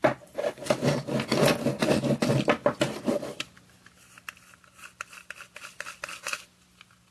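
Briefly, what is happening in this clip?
Small screwdriver turning screws into the plastic housing of a Lego train motor: fast, rhythmic rasping strokes in two louder runs, with softer ticking between them.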